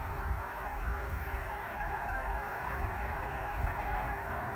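Low, steady rumble of the SLS rocket's launch, heard from miles away.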